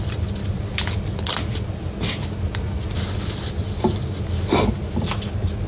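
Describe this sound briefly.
Paper packaging crinkling and rustling as hands handle a round cake, in short irregular crackles.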